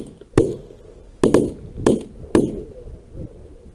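A volley from several shotguns firing in quick succession: six sharp shots in under three seconds, two of them almost together about one and a half seconds in.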